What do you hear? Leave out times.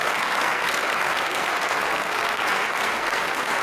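Concert audience applauding after a brass band piece.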